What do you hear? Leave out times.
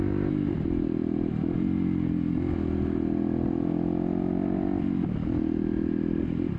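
Motorcycle engine running under way.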